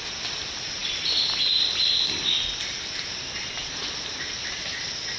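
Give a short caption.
Wild boar cracking and chewing langkap palm fruit, scattered sharp cracks that sound like bones being snapped, over a steady chorus of forest insects.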